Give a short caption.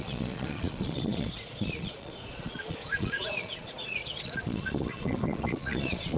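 Caged songbirds chirping and calling, many short overlapping calls.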